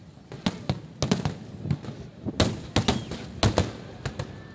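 Aerial fireworks shells bursting in an irregular string of sharp bangs, several coming in quick pairs and clusters. A thin, steady whistle starts near the end.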